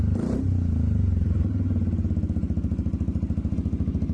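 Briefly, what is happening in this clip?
Yamaha XMAX 250 scooter's single-cylinder engine running through an aftermarket Burnout GP Long full-system exhaust. It is revved over and over in short throttle blips on top of a steady running note.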